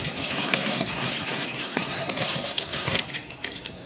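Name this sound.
paper rustling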